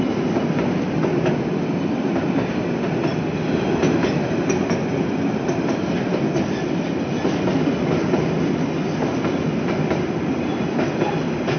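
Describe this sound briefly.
Mixed freight train's wagons rolling steadily past: a continuous rumble of steel wheels on the rails, with scattered clicks as they run over the rail joints.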